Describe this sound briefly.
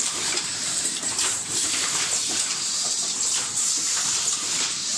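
Automatic rigid box making line (gluing, corner pasting, positioning and box wrapping) running continuously: steady machine noise with a dense, irregular clatter of short clicks and knocks over a constant high hiss.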